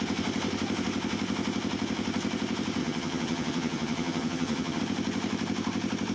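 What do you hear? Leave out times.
Engine of a portable tilting-drum concrete mixer running steadily at an even speed.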